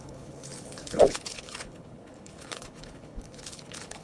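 Hockey trading cards being handled and shuffled by hand: glossy card stock rustling and ticking against each other and the table, with a sharp tap about a second in.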